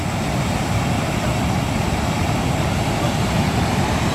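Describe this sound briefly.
Steady rushing of river water spilling through a dam, an even, unbroken noise.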